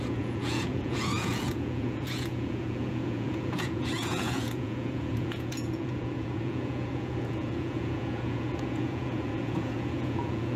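Cordless drill-driver whirring in two short bursts, about half a second in and about three and a half seconds in, backing out the screws of a stainless prep table's lower front panel, with scattered clicks and clunks of metal being handled. A steady low machine hum runs underneath.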